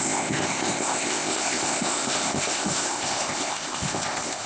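Continuous loud splashing of water as a swimmer on a plastic-bottle raft kicks his legs and paddles with his arms.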